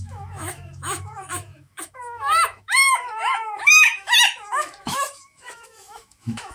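Newborn Cane Corso puppy crying in a series of short, high-pitched yelps and whimpers, loudest in a run of cries about two and a half to four and a half seconds in. It is crying as a rubber banding ring is put on its tail for docking.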